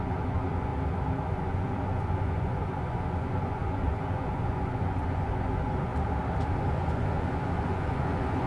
Rue Antoine Deville, Toulouse, France - Drone AIR C
air-conditioning, car, street